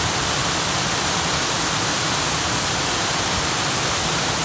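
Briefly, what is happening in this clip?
Small waterfall on a stream: water pouring and splashing in a steady, even rush.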